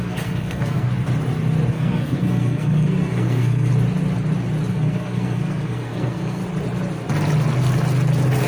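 A steady low hum, like a fan or small motor running, stepping up about seven seconds in. Near the end a wooden spatula scrapes and stirs chicken feet in a sauce-glazed steel wok.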